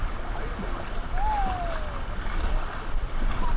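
Water sloshing and lapping around an inflatable tube drifting on a lazy river, with wind rumbling on the action camera's microphone. Two faint falling calls can be heard in the background.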